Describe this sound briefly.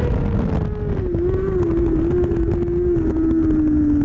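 Kawasaki ZX-6R 636 inline-four engine running hard on a track lap, recorded onboard with wind rushing past the microphone.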